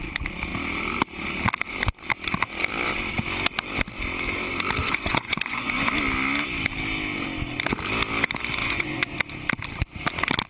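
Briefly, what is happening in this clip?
Off-road vehicle engine running under changing throttle on a rough dirt trail, with frequent knocks and wind buffeting on the mounted camera.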